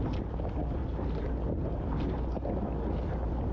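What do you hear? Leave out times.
Dishwasher wash cycle heard from inside the tub: water jets from the spray arms hissing and pelting against the dishes, rack and camera, with many small splashes and ticks over a steady low hum.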